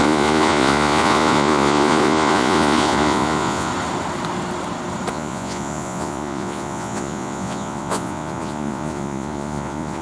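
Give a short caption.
Steady hum with a few held tones, taken for the motor-generator (MG) of a parked JR West 103 series electric train running.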